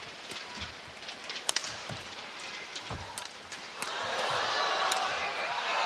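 Sharp racket strikes on a shuttlecock and dull footfalls on the court during a badminton rally. From about four seconds in, the arena crowd cheers and applauds, growing louder, as the rally ends.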